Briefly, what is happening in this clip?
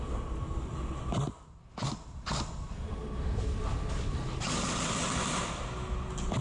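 Airsoft guns firing in a concrete building.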